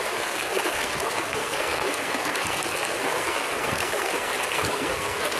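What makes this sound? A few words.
stream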